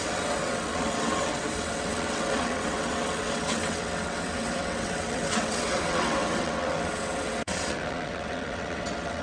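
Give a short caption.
Wood lathe running while a turning tool cuts the spinning wooden mallet handle, shaping the tenon at its top end: a steady shaving hiss over the lathe's hum.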